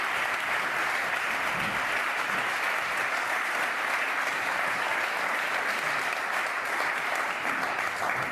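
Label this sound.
applause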